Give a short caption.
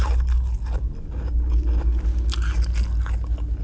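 Close-up crunching and chewing of Cap'n Crunch's Christmas Crunch corn-and-oat cereal in milk, many short crisp crunches one after another, over a steady low hum.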